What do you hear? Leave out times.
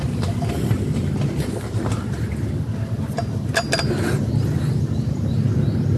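A steady low motor drone.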